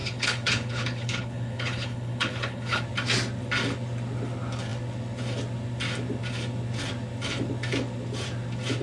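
Irregular short scrapes and clicks of a metal fitting being turned and worked off by hand from the freshly cut 14x1 mm threads on a Saiga .223 rifle's muzzle, over a faint steady hum.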